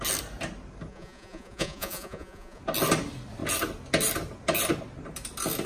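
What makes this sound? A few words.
ratchet wrench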